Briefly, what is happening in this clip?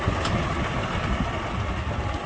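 Vehicle engine running at low speed, with a steady low rumble as it rolls slowly along a dirt road.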